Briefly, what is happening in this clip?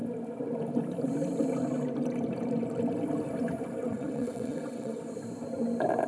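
Underwater scuba sound: the steady low rumble of water and regulator exhaust bubbles.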